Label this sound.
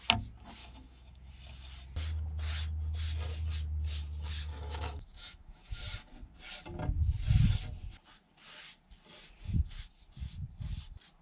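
paintbrush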